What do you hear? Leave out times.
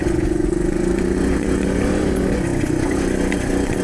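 Suzuki DR200 dual-sport motorcycle's single-cylinder four-stroke engine running as it is ridden, the revs rising and falling over and over with throttle and gear changes.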